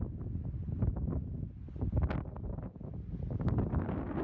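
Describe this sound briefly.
Loud wind noise buffeting the microphone in uneven gusts, with frequent sharp pops where the gusts hit it.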